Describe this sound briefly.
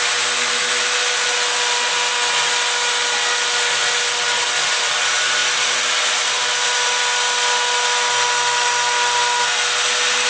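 Home-built gantry CNC router cutting part outlines in a sheet: the spindle runs with a steady tone over a hiss.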